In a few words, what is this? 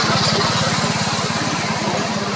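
vehicle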